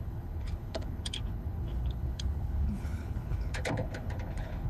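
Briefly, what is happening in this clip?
Scattered metallic clicks and clinks of hand tools against engine parts.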